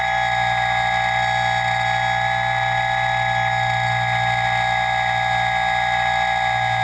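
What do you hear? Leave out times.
Motors and propellers of an RC aircraft, heard from the GoPro mounted on it: a steady whine with a low hum beneath, its pitch wavering slightly as the throttle shifts.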